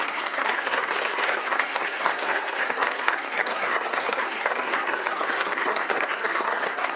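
Audience applauding steadily, tapering off at the very end.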